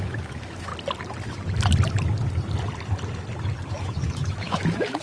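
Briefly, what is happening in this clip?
Water splashing and trickling beside a plastic fishing kayak, with scattered light knocks and clicks against the hull.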